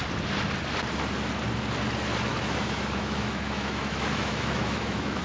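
Sailboat under way: water rushing along the hull and wind buffeting the microphone, over a steady low hum.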